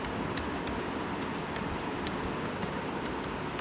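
Typing on a computer keyboard: a run of light, irregularly spaced key clicks over a steady background hiss.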